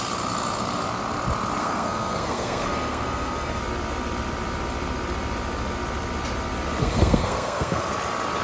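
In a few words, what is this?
heat pump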